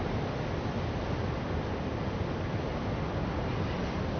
公舘村, Lüdao Township - Next to the coast
behind the rock, sound of the waves
Zoom H2n MS +XY
Taitung County, Taiwan